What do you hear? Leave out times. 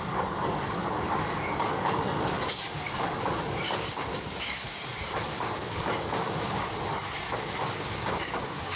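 Tobu 20400 series electric train passing close by, its wheels clacking over the rail joints.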